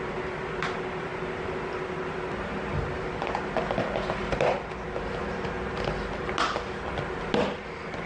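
Plastic Ziploc food-storage container lid being pressed shut by hand: small clicks and rustles of plastic, then three loud sharp snaps as the lid's edges lock down, over a steady low hum.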